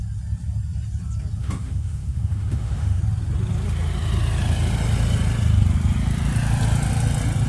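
Motor scooter with two riders passing close by. Its engine sound swells from about two and a half seconds in over a low steady rumble, then cuts off abruptly near the end.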